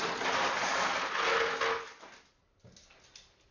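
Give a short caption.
Many marbles rolling and clattering down a plastic Duplo-block marble run: a dense, continuous rattle of small clicks.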